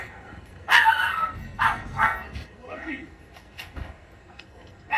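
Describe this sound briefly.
Dog barking several times.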